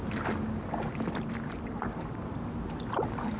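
Outdoor background noise with a faint steady hum, broken by a few short sharp sounds, the loudest about three seconds in.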